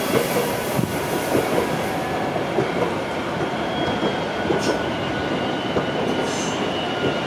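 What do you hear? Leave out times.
DB class 442 Talent 2 electric multiple unit running past on the track, its wheels clicking over rail joints and points, with a faint high wheel squeal.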